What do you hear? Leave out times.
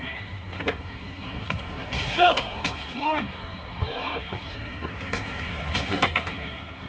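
Shouting voices of players and sideline onlookers during a box lacrosse game, with scattered sharp clacks of sticks and ball.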